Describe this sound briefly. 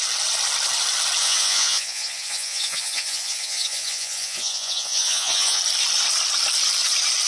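Spice-coated parrot fish pieces deep-frying in hot oil in a shallow iron pan: a steady, high sizzling hiss.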